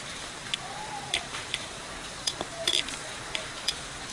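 About ten sharp clicks and knocks at irregular spacing, over a steady hiss.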